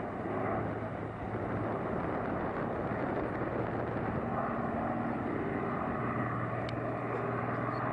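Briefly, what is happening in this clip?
Avro Lancaster bomber's four Rolls-Royce Merlin V12 piston engines droning in a low fly-past.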